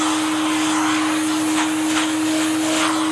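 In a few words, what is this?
vacuum cleaner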